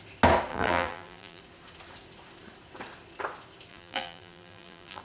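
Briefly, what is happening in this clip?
Kitchen clatter of utensils against dishes and pans.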